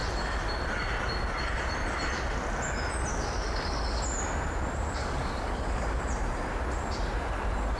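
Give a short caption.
Winter woodland ambience: small birds calling with high, thin notes and short chirps, over a steady low rumble and hiss.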